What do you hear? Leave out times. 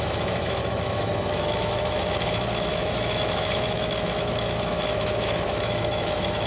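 Diesel-electric locomotive heard from inside its cab while under way: a steady engine drone with a hum from the cab and the noise of the wheels on the rails.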